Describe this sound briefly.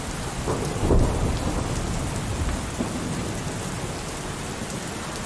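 Steady rain with rolling thunder.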